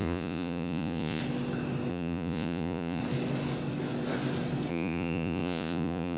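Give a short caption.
Hands mixing sliced onions into a thick gram-flour pakora batter in a bowl: faint, soft squelching and rustling.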